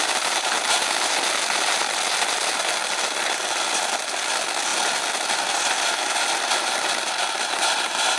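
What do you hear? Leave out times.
Fox Fireworks 'Gang of Four' ground fountains burning: a loud, continuous hiss of spraying sparks with dense crackling.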